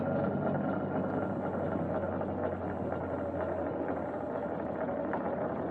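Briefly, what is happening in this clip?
A heavy diesel engine running steadily with a dense mechanical rumble.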